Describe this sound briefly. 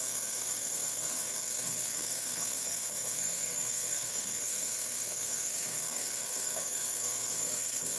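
Kitchen tap running steadily into the sink during dishwashing, a constant hiss of water.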